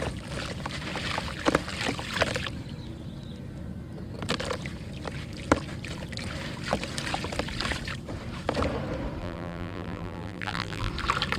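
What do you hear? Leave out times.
A wet lump of red dirt being crumbled and squeezed by hand into a basin of muddy water: crumbs and water splash and trickle back in, in three bouts with sharp little clicks and pops. A steady low rumble runs underneath.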